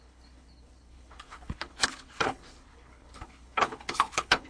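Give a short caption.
An angle grinder's cutting wheel cuts through the steel bottom lip of a Jeep Cherokee XJ's front cross member.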